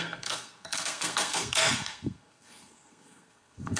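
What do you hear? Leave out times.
1906 Odhner's Arithmometer pinwheel calculator being cleared by hand, making bursts of rapid metallic clicking and ratcheting from the carriage's wing-nut clearing handle.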